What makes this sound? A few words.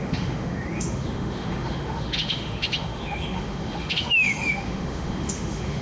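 bluebird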